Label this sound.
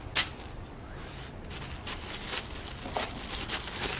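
plastic bag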